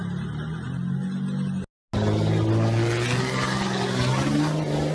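A car engine running steadily, then, after a brief cut, a pickup truck's engine revving hard in mud, its pitch rising and falling.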